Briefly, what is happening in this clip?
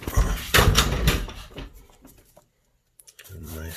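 Handling noise of a handheld phone being moved.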